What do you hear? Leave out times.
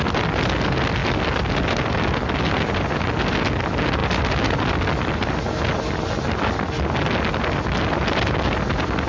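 Train running on the track, heard from the open door or window with wind on the microphone and the wheels clattering over the rails.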